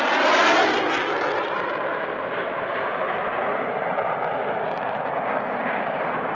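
Belgian Air Force F-16 fighter jet's single turbofan engine running at high power as the jet flies its display overhead. Loudest in the first second or two, then a steady, slightly lower jet noise.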